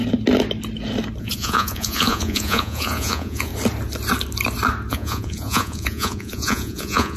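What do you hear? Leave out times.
A person biting and chewing pieces of dry edible clay close to the microphone, with sharp cracks as the clay breaks between the teeth.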